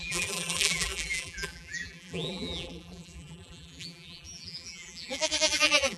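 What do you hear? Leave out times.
Rustling and scraping of small props being handled and set down on sand.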